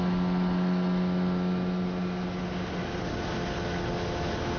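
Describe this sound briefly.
Outboard motor of an inflatable boat running steadily at speed, one low, even engine tone with water rushing past the hull.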